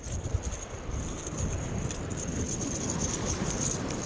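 Steady outdoor noise of wind rumbling on the microphone and surf washing against jetty rocks, with a faint steady high tone over it.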